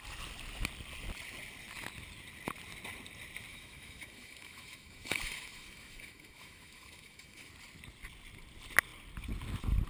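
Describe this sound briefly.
Water sloshing and splashing against the hulls of a small sailing catamaran under way, with irregular sharp slaps of waves and spray hitting the hull and the camera.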